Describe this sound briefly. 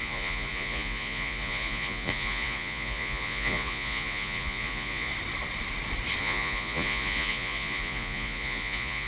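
Steady rush and splash of water streaming past the hulls of a Hobie 21SE catamaran sailing at speed.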